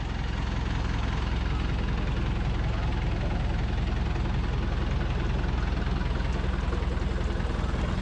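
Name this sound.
locomotive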